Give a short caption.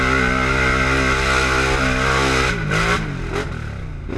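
Race quad's engine under hard throttle on a dirt trail, its pitch climbing and dropping over and over as the rider shifts and lets off.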